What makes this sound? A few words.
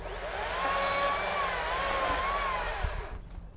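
chainsaw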